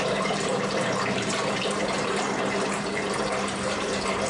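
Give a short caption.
Aquarium top filter running: water splashes steadily as it falls back into the tank, over a steady low pump hum.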